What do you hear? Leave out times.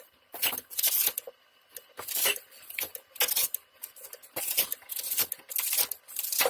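Small disc-type branch chipper cutting a branch as it is fed in.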